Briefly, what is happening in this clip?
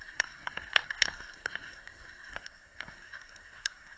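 Mountain bike rolling fast down a dirt forest trail: steady rushing tyre and air noise with a low rumble.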